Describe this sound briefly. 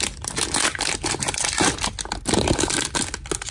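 Foil booster-pack wrapper of trading cards being torn open by hand, crinkling and crackling in a dense run of sharp rustles.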